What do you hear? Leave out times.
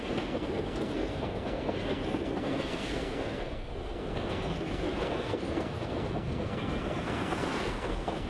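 Freight train of loaded flatcars rolling steadily past at close range: a continuous loud rumble of steel wheels on the rails.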